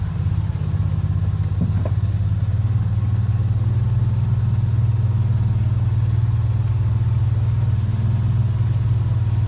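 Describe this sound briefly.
Off-road vehicle engine running at a steady speed while driving through tall grass, a constant low drone.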